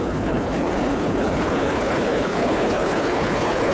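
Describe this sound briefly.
Subway train running through the station.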